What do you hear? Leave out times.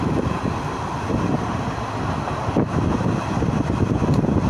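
Passenger train running at speed, heard from beside the coach: a steady rumble of wheels on the rails mixed with wind buffeting the microphone.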